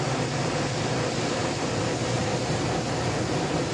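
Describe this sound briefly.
Automatic drive-through car wash heard from inside the car's cabin: a steady rush of water spray and wash machinery running over the car, muffled by the closed car.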